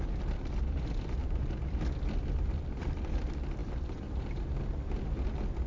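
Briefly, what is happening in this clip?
Suzuki Jimny 4x4 driving along a rutted dirt road, heard from inside the cab: a steady low rumble of engine and tyres on the unpaved surface.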